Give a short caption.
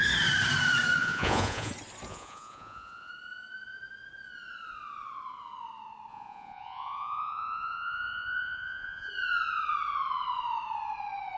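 Staged car-crash sequence.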